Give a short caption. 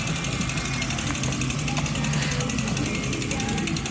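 Bicycle freewheel hub clicking in a fast, even ticking as the bike coasts.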